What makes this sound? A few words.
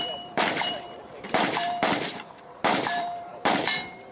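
gunshot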